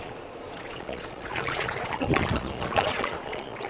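Pool water splashing and sloshing around swimmers, with irregular small splashes.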